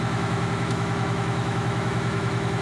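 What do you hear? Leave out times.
Fire truck engine running at a steady speed, a loud low drone.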